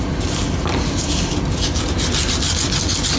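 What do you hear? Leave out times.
Foam-filled sanding stick rubbed quickly back and forth along the cut edge of a leather belt loop, smoothing the edge.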